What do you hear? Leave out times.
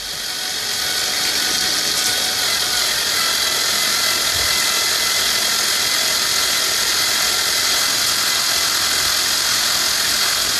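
K'nex model roller coaster running: the small electric motors that drive its lift and station chain whir steadily with a thin whine.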